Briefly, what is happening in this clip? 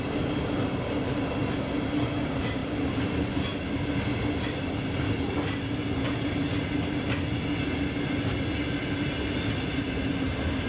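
Freight train of open gondola wagons rolling past: wheels clicking over rail joints over a steady low rumble and hum.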